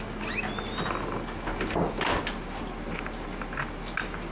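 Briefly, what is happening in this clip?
Knocks and clicks.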